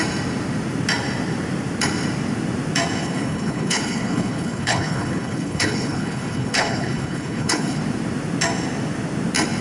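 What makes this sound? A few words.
ticking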